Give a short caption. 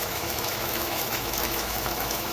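Chopped okra frying in oil in a non-stick pan, a steady sizzle.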